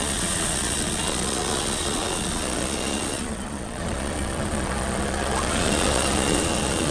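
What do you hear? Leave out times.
Handheld leaf blower running steadily.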